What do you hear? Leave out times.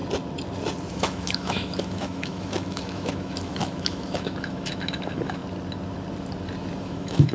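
Close-miked chewing and biting, with many small crunches and mouth clicks over a steady low hum.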